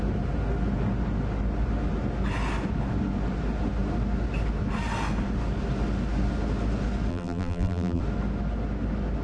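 EMD GP9R diesel locomotive running steadily under way, its engine a constant low drone heard from inside the cab. Two short hisses cut in, a couple of seconds apart.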